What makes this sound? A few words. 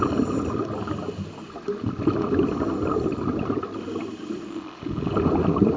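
scuba regulator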